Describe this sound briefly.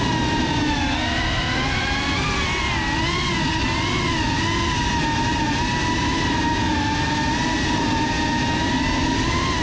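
GEPRC Cinelog 35 cinewhoop's brushless motors and ducted propellers whining in flight, with a steady rushing noise underneath.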